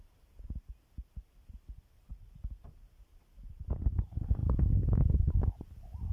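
Low rumbling and irregular thumps on the microphone. The sound is scattered at first and becomes a dense, loud rumble from about halfway through.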